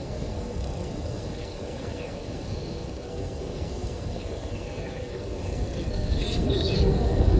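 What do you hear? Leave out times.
Outdoor bush ambience: a steady low rumble, with faint scattered bird chirps and short whistles.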